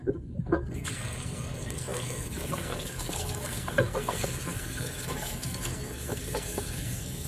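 Kitchen tap running into a pot of peanuts in their shells, filling it with water; the stream starts about a second in and runs steadily.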